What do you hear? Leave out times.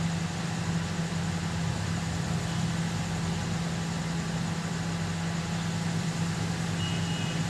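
A steady low mechanical hum over a constant noise bed.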